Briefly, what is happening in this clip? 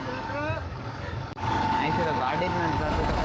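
A motor scooter running at low speed through a busy street market, with people's voices all around.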